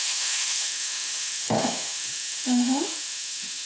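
Wok of duck in spice paste sizzling as water is poured in and stirred with a wooden spatula; the hiss is strongest over the first second or so, then settles to a steady simmer. A single sharp knock comes a little before the middle.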